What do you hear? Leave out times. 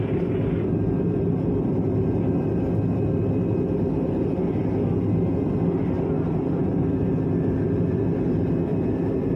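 Steady running noise of a light-rail train car heard from inside the carriage.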